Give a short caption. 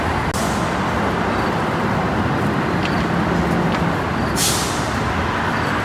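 Steady rumble of road traffic and buses on the elevated ring road.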